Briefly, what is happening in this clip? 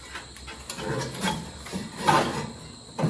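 Old rubber drive belt being worked off the pulleys in a John Deere 2510 tractor's engine bay by hand: irregular rubbing and scraping, with scattered clicks and knocks against metal.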